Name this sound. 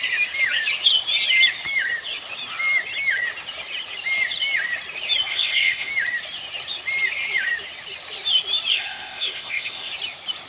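birds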